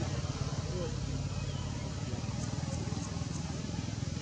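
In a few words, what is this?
engine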